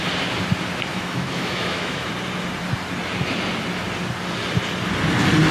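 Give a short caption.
Indistinct murmur of a seated crowd of reporters in a large echoing hall, over a steady low hum, with a few sharp clicks.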